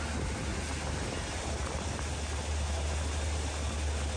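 Steady rush of wind on the microphone and churning water from a Tahoe T18 boat under way at speed, its outboard motor running underneath with a constant low rumble.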